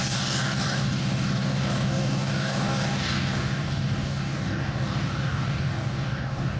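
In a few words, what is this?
freight train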